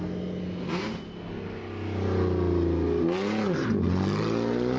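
A car engine revving: the revs hold steady, rise and fall in a quick blip a little past the middle, then climb again and hold high.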